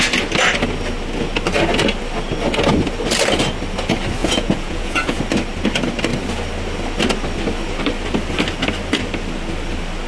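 Irregular clicks, taps and knocks of a power window regulator being handled and worked into place inside a GMC Tahoe's bare front door shell, over a steady low hum.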